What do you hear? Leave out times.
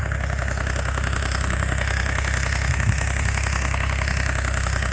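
Tractor diesel engine running steadily at idle, with an even low throb.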